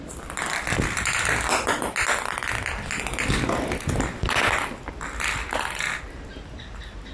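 A quick run of light clicks and taps on a ceramic tile floor as a small plastic ball is batted about and skitters over the tiles, with one louder knock about four and a half seconds in. The tapping stops about six seconds in.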